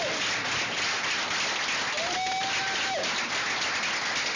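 Audience applauding, a dense steady clapping, with a held pitched call over it about two seconds in that falls away after about a second.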